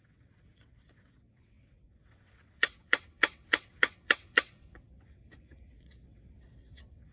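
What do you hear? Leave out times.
Hammer blows on a steel pry bar set against the front timing gear of a Wisconsin V4 engine, trying to drive the gear off.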